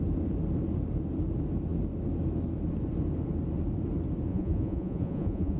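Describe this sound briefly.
Steady cabin rumble of a Boeing 737-700 in flight, its CFM56 engines and the airflow heard from a window seat over the wing.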